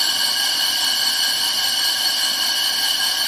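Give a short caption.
CNC lathe boring the bore of a spinning ductile iron roll, the insert cutting steadily.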